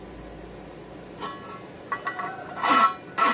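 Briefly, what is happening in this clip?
Hand file stroking across a forged mild-steel frying-pan handle to smooth rough spots and burrs.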